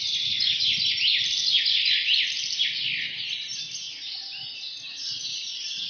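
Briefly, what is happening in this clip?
Many small birds chirping rapidly in a dense, continuous chorus of high cheeps, with a few stretches of low rustling noise underneath.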